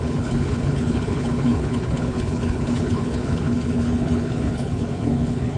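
Aerogaz AZ-366ST electric food steamer running, its water boiling with a steady low rumble and a constant hum. The sound stops abruptly near the end.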